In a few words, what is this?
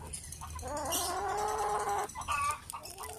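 chicken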